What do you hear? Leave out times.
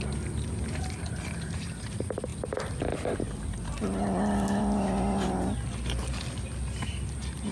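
Animal calls.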